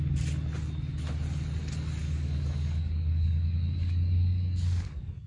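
A low, steady motor rumble, like an engine running, that stops about four and a half seconds in, with a few light clicks over it.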